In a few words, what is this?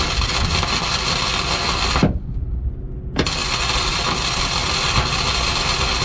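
welding arc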